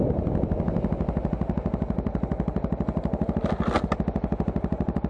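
Yamaha XT660X single-cylinder engine running at low revs, an even rapid thumping of about ten beats a second. A brief clatter comes about three and a half seconds in.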